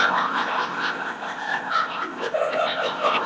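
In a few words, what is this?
crowd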